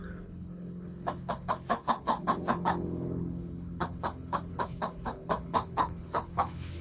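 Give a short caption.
A hen clucking in quick rhythmic runs of clucks, over the steady low hum of an idling tractor engine.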